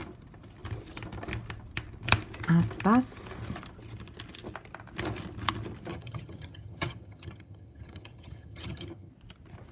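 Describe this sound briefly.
Plastic strapping band clicking, rubbing and snapping as strips are threaded and pulled through a tight hand weave.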